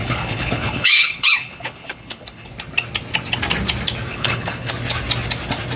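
American bully puppies, six weeks old, give two short high yips about half a second in, then a run of quick clicks and scratches as they paw and climb at the chicken-wire pen front.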